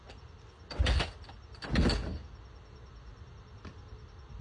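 Two short rushing bursts about a second apart from a supermoto dirt bike being cranked over, and the engine does not catch.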